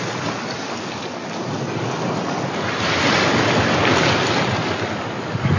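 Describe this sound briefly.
Sea washing on the shore and wind, with wind buffeting the microphone.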